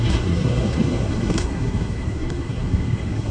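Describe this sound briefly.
An ÖBB electric commuter train pulls into a station and slows down.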